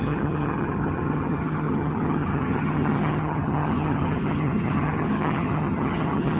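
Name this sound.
engine noise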